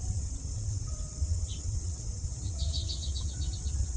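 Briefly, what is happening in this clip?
Steady high-pitched insect chorus over a low rumble.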